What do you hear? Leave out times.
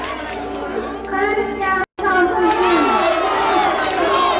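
Crowd of many voices talking and calling out over one another at the same time.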